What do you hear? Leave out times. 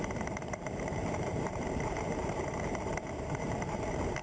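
Steady wind rushing over the microphone of a handlebar-mounted camera on a road bike moving at speed, mixed with tyre and road noise.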